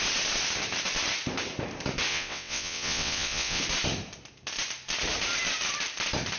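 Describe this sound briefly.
Fireworks spraying sparks.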